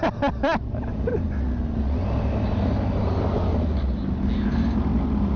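Supercharged inline-four engine of a 2016 Kawasaki Ninja H2 running steadily under way, with wind noise on the microphone. A few short bits of voice come in the first second.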